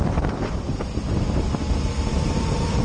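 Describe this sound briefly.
Yamaha Fazer motorcycle riding on a wet road: engine running under heavy wind noise on the microphone, mixed with tyre hiss.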